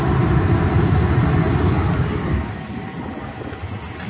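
Greenheck gas-fired make-up air unit running at maximum high fire: a steady rumble of burner and blower that gets noticeably quieter about two and a half seconds in.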